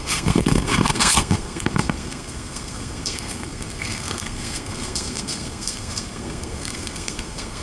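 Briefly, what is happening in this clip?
Handling noise from gloved fingers turning a ring.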